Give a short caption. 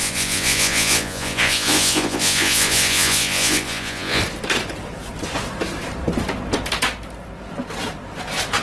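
Sandpaper rubbed by hand up and down a wooden snooker cue shaft in quick strokes, cutting through years of built-up oil finish.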